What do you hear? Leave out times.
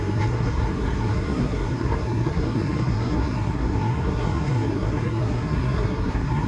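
Steady jet-engine and airflow noise inside the cabin of an Airbus A220 climbing after takeoff, heard beside its Pratt & Whitney PW1500G geared turbofan.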